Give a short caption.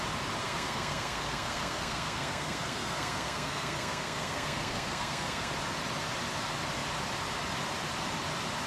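Rollover car wash's drying blowers running, a loud steady rush with a faint whine.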